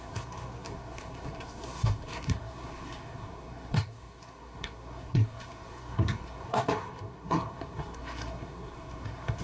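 Rolling pin rolling out yeast dough on parchment paper: soft rolling and paper rustling, broken by several sharp knocks, with a steady low hum underneath.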